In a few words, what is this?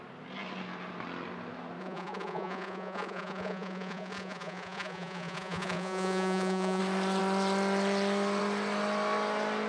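race car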